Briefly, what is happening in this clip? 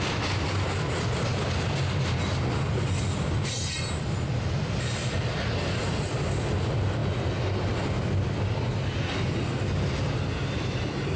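Double-stack intermodal well cars of a freight train rolling past close by: a steady, loud rumble of steel wheels on rail, with brief high-pitched wheel squeals a few times.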